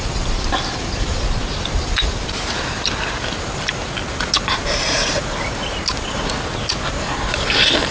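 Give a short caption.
Eating grilled freshwater clams: scattered sharp clicks of clam shells and short slurping and chewing sounds.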